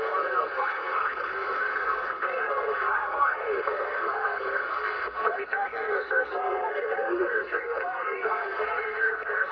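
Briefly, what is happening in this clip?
Lower-sideband voice traffic received on a Uniden Bearcat 980SSB CB radio on channel 38, heard through its speaker: several distant stations talking over one another, garbled, over a steady band hiss.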